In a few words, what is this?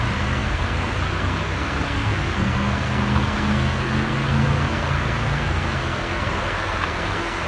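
room tone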